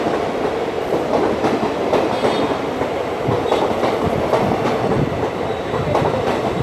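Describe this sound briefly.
Passenger coaches of an express train running past at speed: a loud, steady rush of wheels on rail, with clickety-clack as the wheels cross the rail joints.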